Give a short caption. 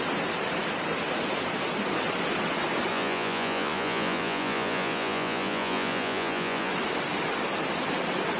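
Fast mountain river rushing over rocks: a steady, loud, even noise of white water.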